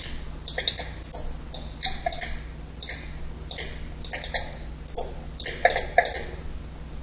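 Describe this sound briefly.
Computer mouse buttons clicking repeatedly at an irregular pace, often two or three clicks close together, over a faint steady electrical hum.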